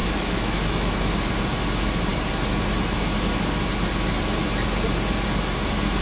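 Steady hubbub of a packed crowd, heard as an even rush of noise over a low rumble, with no single voice standing out.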